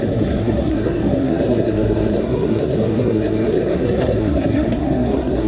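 Fishing boat's engine running steadily, a constant even hum, with a sharp click about four seconds in.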